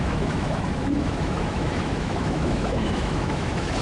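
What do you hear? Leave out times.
Steady low rumble of wind buffeting the microphone over open water, with no distinct event standing out.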